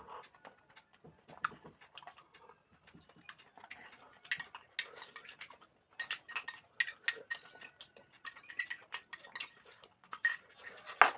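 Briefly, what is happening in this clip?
Close-mic eating: mouth and chewing sounds.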